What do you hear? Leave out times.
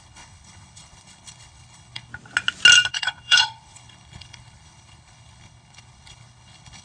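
Cloth rubbing beeswax polish into a small hardwood pipe in quick, faint strokes.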